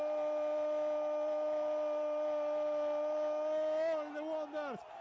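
A radio football commentator's long goal cry: one loud "gol" held on a single steady pitch for about five seconds. Near the end it breaks into short excited shouts.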